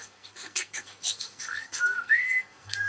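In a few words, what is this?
whistling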